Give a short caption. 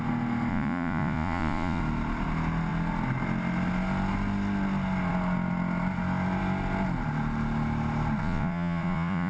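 Ducati 1098S's 1099 cc L-twin engine heard on board, under hard riding.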